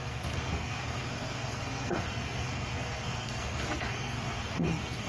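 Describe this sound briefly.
Workshop room tone: a steady low hum, broken by a few light knocks and clicks as things are handled on the workbench.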